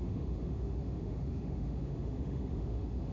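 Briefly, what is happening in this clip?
Steady cabin noise of an Airbus A320-232 in flight: an even, low rumble of its IAE V2500 turbofan engines and the air rushing past the fuselage, unchanging throughout.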